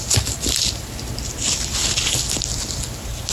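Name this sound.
glove rustling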